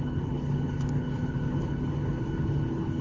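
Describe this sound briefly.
Boeing 737 MAX 8's CFM LEAP-1B engines idling, heard from inside the passenger cabin: a steady hum with several steady tones over a low rumble.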